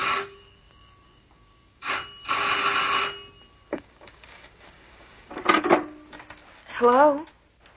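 A telephone bell ringing: a short ring, then a longer ring of about a second, followed by a few knocks and clicks.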